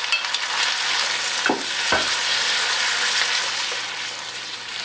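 Fried chicken pieces and vegetables sizzling in a hot wok as they are stirred and tossed with a wooden spatula, with two sharp knocks of the spatula against the wok about two seconds in.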